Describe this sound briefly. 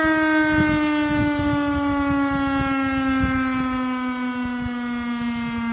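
Federal Signal STH-10A mechanical fire siren sounding its daily 6 PM blast.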